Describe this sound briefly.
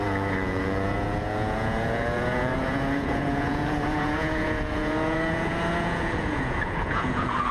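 Two-stroke racing go-kart engine heard from on board.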